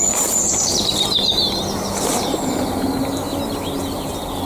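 Small birds chirping and singing with high, quick notes over a faint steady outdoor background, with a couple of brief scuffs.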